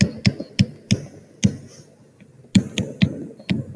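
Stylus pen tapping and clicking on a tablet screen while handwriting: a dozen or so short, sharp taps at an irregular pace, with a pause of about a second in the middle.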